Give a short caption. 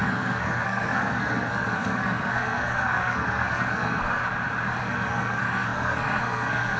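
Steady hiss with a low, even hum underneath and no distinct events.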